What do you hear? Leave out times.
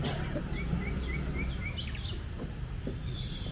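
Tropical forest ambience.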